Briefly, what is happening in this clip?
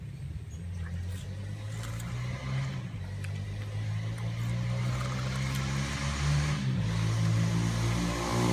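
Puppy biting and chewing a slice of watermelon, with short wet clicks and crunches.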